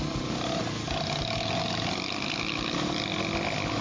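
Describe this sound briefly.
Dirt bike engine running under way, heard close up from the riding bike, its pitch held fairly level.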